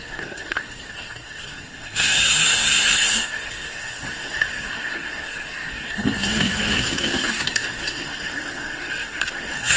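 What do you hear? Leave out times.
Scuba divers' regulators heard underwater.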